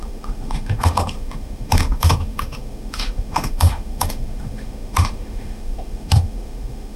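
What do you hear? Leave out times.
Computer keyboard typing: faint, irregular key clicks as a username and password are entered, over a faint steady low hum.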